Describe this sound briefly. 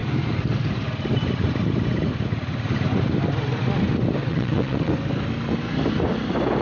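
Motorized tricycle (motorcycle with sidecar) running steadily while riding, a continuous low engine rumble.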